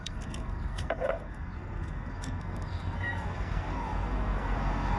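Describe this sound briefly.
Kitten meowing over and over in short, high mews, each rising and falling in pitch.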